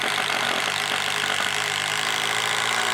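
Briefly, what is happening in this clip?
Milwaukee cordless impact driver drilling a 3/8-inch bit down through 2x4 lumber, running steadily under load with its impact mechanism hammering.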